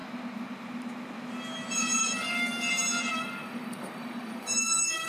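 Train running with a steady low rumble, with high-pitched wheel squeal setting in about two seconds in and a fresh squeal starting near the end.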